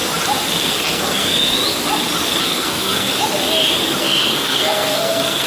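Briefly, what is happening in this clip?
Natural outdoor ambience.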